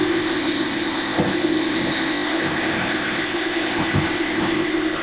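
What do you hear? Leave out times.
Single-disc rotary floor scrubber shampooing a carpet and a wet vacuum sucking at its fringe, both motors running together steadily with a constant hum.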